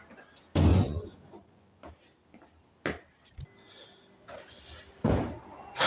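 A window slammed shut with a loud thud about half a second in, followed by a sharp click and two more heavy thumps later on.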